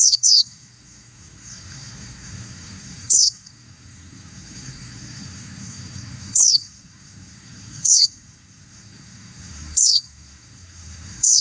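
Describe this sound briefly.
Oriental white-eye (pleci buxtoni) giving its double call.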